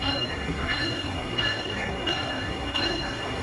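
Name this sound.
train bell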